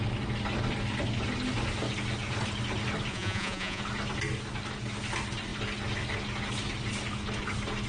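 Hot oil in a deep fryer sizzling and bubbling steadily as pieces of battered fish fry, over a steady low hum. A couple of sharp metal clicks, of tongs against the wire draining rack, come about halfway through.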